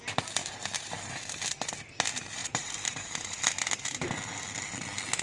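Electric arc from an inverter stick welder crackling and sizzling with irregular sharp pops as the electrode burns into a steel rebar to cut it. The arc catches just after the start and runs on unbroken.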